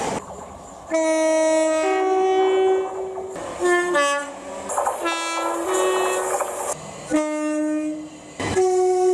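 British passenger train two-tone horns sounding a string of tuneful sequences: low and high notes alternate in held and short blasts, with a quick run of short notes about four seconds in. Each sequence breaks off abruptly where clips are cut together, and there is rumble from a passing train at the very start.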